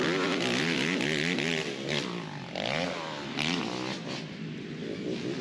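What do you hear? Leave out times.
Several racing ATV engines revving at once, their pitches rising and falling over one another as the quads accelerate and shift around a motocross track.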